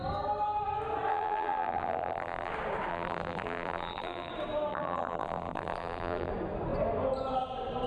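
Indoor basketball game in a reverberant gym: voices calling out over the play and a basketball bouncing on the hardwood floor, with a couple of sharp knocks about five and a half seconds in.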